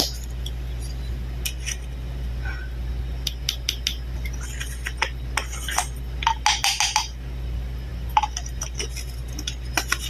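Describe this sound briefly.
Hard plastic cap of a toy medicine bottle being twisted and worked on its threads by hand, making sharp plastic clicks.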